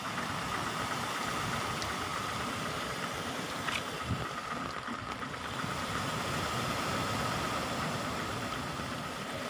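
Storm rain and gusting wind, the wind rumbling on the phone's microphone, with a steady high-pitched whine underneath.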